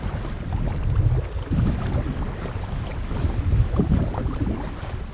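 Wind buffeting the microphone over water sloshing and splashing around a folding kayak at sea, with irregular short splashes.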